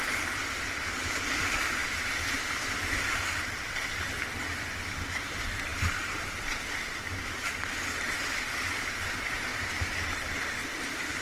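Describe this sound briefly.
Whitewater river rapids rushing around a kayak paddling through them.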